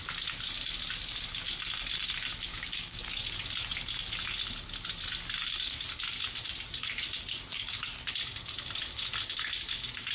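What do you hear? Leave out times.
Coated enoki mushroom bundles deep-frying in hot oil in a steel wok.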